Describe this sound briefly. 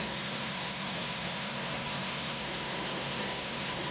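Steady electrical hum with a constant hiss over it, unchanging throughout: line noise on the audio feed with no programme sound.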